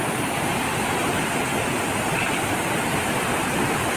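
A wide multi-tiered cascading waterfall: whitewater rushing steadily over the rock ledges, a loud, even, unbroken rush.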